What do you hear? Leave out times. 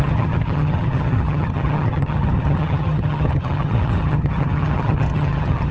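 Wind buffeting the action camera's microphone during a steady ride on a Kukirin G4 electric scooter, mixed with road and tyre noise. A faint steady whine comes and goes at times.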